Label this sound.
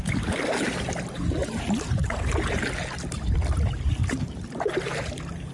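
paddling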